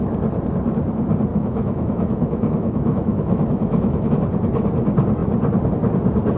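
BR Standard Class 4 4-6-0 steam locomotive working a train away, a steady low rumble of exhaust that grows a little louder.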